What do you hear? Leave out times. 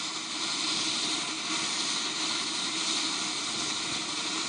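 Eurocopter EC145 helicopter running on the ground, its twin turboshaft engines and main rotor making a loud steady whine and rush.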